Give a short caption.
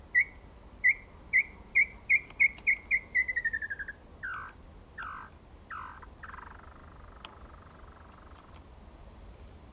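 Hand-blown tinamou (inhambu) lure call giving two runs of clear whistled notes, used to call in a tinamou.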